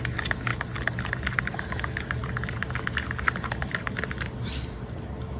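Acrylic paint being stirred in a plastic cup: a stir stick ticks rapidly against the cup, stopping about four seconds in, followed by a short soft brushing sound.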